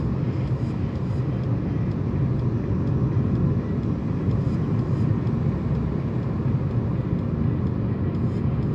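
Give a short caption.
Steady low road noise inside a moving car's cabin at expressway speed: tyres and engine heard through the closed windows, with no break or change.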